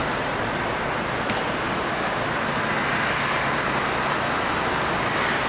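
Steady hiss of distant road traffic, unchanging throughout.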